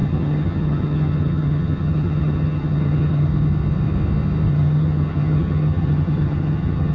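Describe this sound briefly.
Airbus A319 jet engines heard from inside the cabin during the take-off roll.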